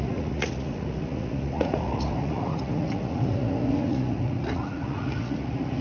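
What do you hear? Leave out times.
A motor vehicle engine running steadily in the background, with a few sharp clicks as a metal scoop works potting soil in a plastic pot.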